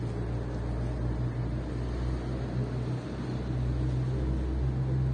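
Steady low mechanical hum with an unchanging drone.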